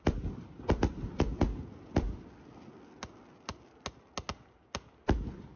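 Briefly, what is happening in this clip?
A 365-shot firework cake firing.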